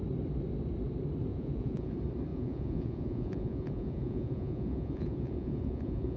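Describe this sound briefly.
Airbus A321 airliner cabin noise during the descent: a loud, steady low rumble of engines and airflow.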